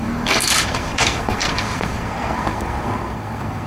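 A few faint clicks and knocks over a low, steady background, with a brief rustle about half a second in and the sharpest click about a second in.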